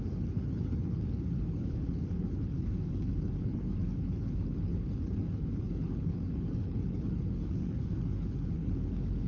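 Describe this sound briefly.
Cabin noise of a Boeing 737-700 on approach, heard from a window seat over the wing: a steady low rumble of the CFM56 engine and the airflow past the fuselage.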